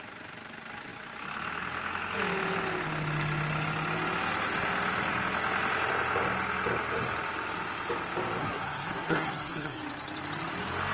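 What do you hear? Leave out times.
Hook-lift garbage truck's engine revving, its pitch wavering up and down under load as the hydraulic arm hauls a loaded steel roll-off container up onto the truck bed.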